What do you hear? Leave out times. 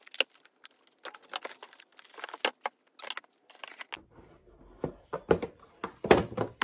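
Cardboard board-game box being opened by hand: a run of small crackles and scrapes as the top is worked free.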